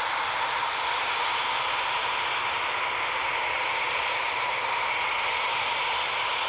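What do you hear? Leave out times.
Eurofighter Typhoon's twin Eurojet EJ200 turbofans running at taxi power: a loud, steady jet whine over a rushing hiss.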